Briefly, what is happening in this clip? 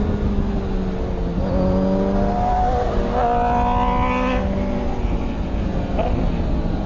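Kawasaki Z900's inline-four engine heard from the rider's seat at speed.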